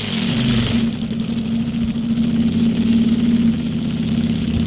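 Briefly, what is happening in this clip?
Motorised Lego V6 engine model running with a steady whir.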